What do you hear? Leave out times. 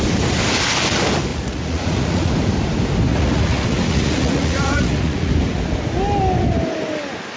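Ocean swell breaking and washing over a rock shelf, under a heavy low rumble of wind on the microphone.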